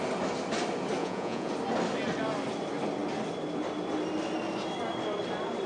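Busy city-centre ambience: a steady mechanical rumble with crowd voices mixed in, and a thin, high, steady squeal in the second half.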